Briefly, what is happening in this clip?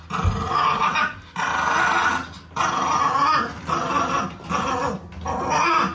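Shih Tzu puppy growling and barking in repeated bursts.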